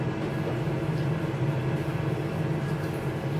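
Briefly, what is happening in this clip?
Aicook countertop air fryer oven running with a steady low hum.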